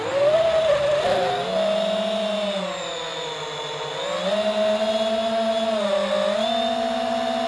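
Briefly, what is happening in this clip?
FPV quadcopter's motors and propellers whining, the pitch dropping and rising together with the throttle.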